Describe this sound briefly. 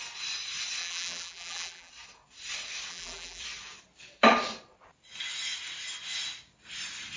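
Kitchen tap water running into a sink and splashing over pans as they are washed and scrubbed with a sponge, the water starting and stopping in stretches.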